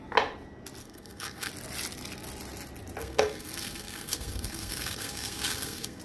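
Plastic wrapping crinkling and rustling as it is handled and unwrapped from a lighter. Two sharp knocks, one about half a second in and one about three and a half seconds in.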